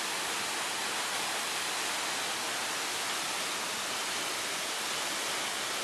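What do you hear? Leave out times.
Tall waterfall plunging into a rocky pool: a steady rush of falling water and spray that never lets up.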